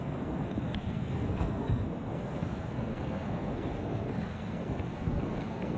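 Whitewater rapids rushing loudly and steadily over rocks, heard from a kayak in the current, with small splashes ticking through it.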